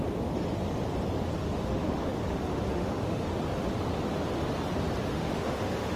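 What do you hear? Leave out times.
Ocean surf.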